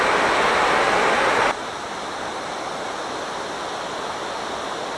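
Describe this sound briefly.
Water rushing steadily over a low river weir.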